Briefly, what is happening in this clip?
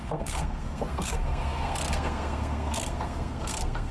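Hand ratchet working a tight, slightly rusted hub-bearing bolt loose.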